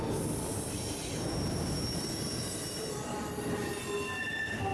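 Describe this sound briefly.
Double-stack intermodal container well cars rolling past at close range: a continuous rumble of steel wheels on rail, with high-pitched wheel squeals coming and going throughout.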